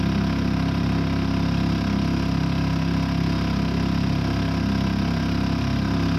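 Boat motor running steadily at an even speed, a constant engine hum with no change in pitch.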